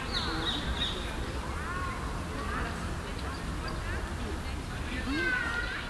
cologne, stadtgarten, parkbank, park mitte
stereofeldaufnahmen im september 07 mittags
project: klang raum garten/ sound in public spaces - in & outdoor nearfield recordings
2 May 2008, 15:30